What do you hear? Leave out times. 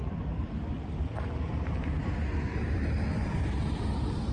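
Steady low outdoor rumble.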